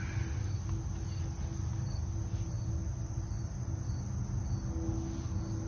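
Insects chirping steadily over a low background hum.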